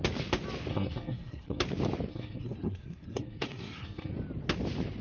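Aerial fireworks going off: about half a dozen sharp, irregularly spaced bangs over a continuous low rumble of further bursts.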